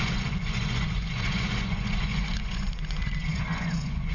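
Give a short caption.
Demolition derby car's engine running loud with a heavy low rumble, heard from inside its stripped-out cabin, with a few sharp bangs along the way.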